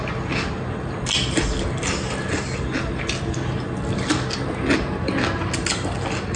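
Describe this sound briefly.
Close-miked eating sounds: chewing and crunching of rice, bamboo shoots and cucumber eaten by hand, with many small wet mouth clicks.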